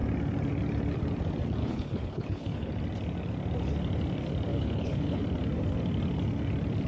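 Steady low engine drone with a constant hum, and one brief thump about two seconds in.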